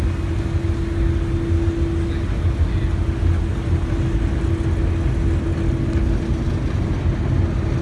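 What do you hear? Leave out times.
Car ferry's engines running: a steady low rumble with a constant drone.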